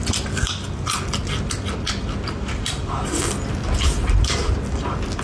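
Close-miked mouth sounds of a person eating: frequent wet clicks and smacks while chewing, and a bite into soft meat with a low thump about three and a half seconds in.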